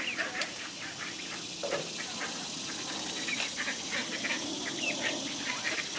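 Ducklings peeping: a quick string of short, high chirps.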